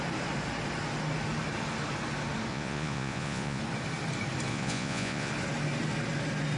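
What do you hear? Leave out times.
Steady low rumble with a hiss above it, unchanging throughout.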